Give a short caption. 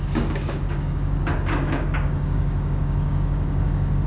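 Heavy diesel engine idling steadily.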